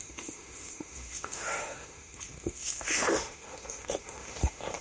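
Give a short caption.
A person eating rice and dal by hand close to the microphone: chewing with irregular wet smacks and clicks.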